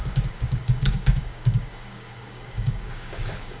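Typing on a computer keyboard: a quick run of key clicks through the first two seconds, then a few scattered keystrokes.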